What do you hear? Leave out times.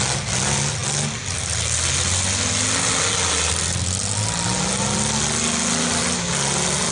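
Demolition derby cars' engines revving hard, their pitch rising and falling over and over, with several sharp bangs of cars colliding.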